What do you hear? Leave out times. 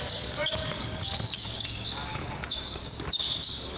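Live sound of an indoor basketball game: a basketball bouncing on a hardwood gym floor, mixed with players' shouting voices in an echoing hall.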